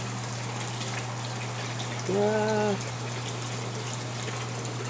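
Steady low mains hum and water hiss from the fish tub's pump running. About two and a half seconds in, a man gives a short wordless exclamation.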